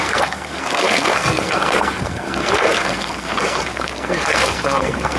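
River water sloshing and splashing around a wading angler as he plays a hooked brown trout on a fly rod, in uneven bursts.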